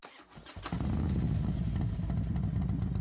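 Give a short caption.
Honda Rebel motorcycle engine running under way, a steady loud rumble.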